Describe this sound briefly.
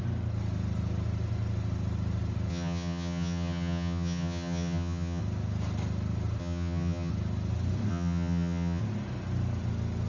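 The engine of a 2004 Polaris Sportsman 600 ATV running as it moves about plowing snow with its front blade.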